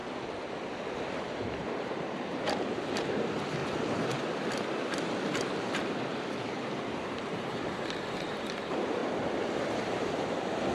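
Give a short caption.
Ocean surf washing and breaking, with wind buffeting the microphone.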